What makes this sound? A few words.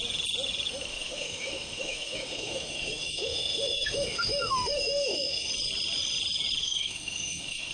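insects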